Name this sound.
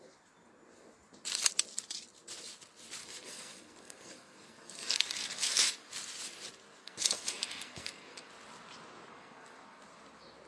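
plastic packaging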